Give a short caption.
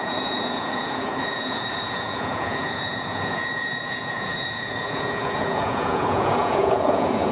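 Passenger train approaching on a curving track, growing steadily louder as it nears.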